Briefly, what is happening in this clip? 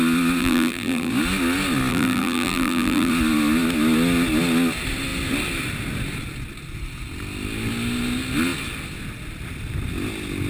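On-board sound of a motocross dirt bike's engine being ridden hard, revving up and backing off over and over as the rider works the throttle and gears, the pitch climbing and falling with each pull. Several times the engine drops back briefly before pulling hard again.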